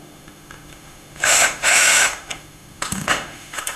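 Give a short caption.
Cordless drill spinning in short bursts as its bit works into the plastic flange of a PVC pipe housing.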